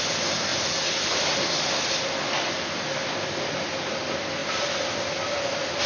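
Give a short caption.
McDonough band headrig and log carriage at work: the carriage runs back and forth on its rails while the band saw cuts.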